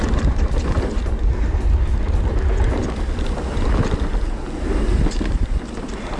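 Wind buffeting the microphone over a mountain bike's tyres on a dirt trail, with the bike clattering over bumps. It eases a little about five and a half seconds in.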